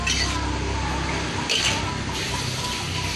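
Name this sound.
wok stirring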